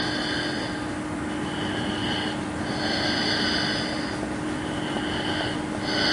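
A man's faint nasal breathing, slow and even, with a slight whistle on each breath, about six breaths in and out, each lasting about a second.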